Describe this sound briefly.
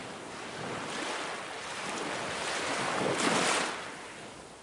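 Ocean surf.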